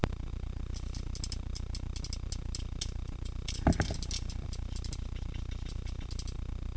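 Light scattered ticking and rattling, with a sharp click just after the start and a louder knock about three and a half seconds in, from paintball gear and a helmet camera moving against tall grass. A steady low rumble runs underneath.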